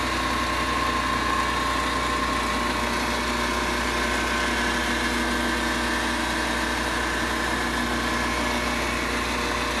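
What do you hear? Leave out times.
Large double-ended pedestal grinder running steadily under power with no work on the wheels, a strong low hum under a steady whine.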